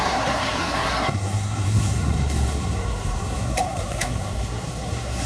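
A camshaft polishing machine running with a steady whine, then, about one and a half seconds in, a low rumble with a few light metallic clicks as the camshaft is slid into the engine block's cam bore.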